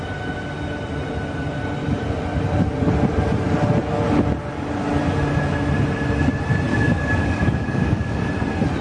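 Southeastern Class 395 'Javelin' electric multiple unit moving past along the platform: wheel-on-rail rumble under a steady traction-motor whine of several tones, the highest tone rising a little in pitch about halfway through as the train gets louder.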